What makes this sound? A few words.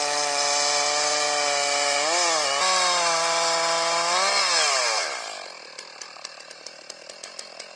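chainsaw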